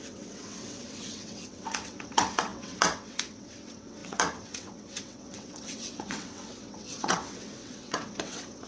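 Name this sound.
spatula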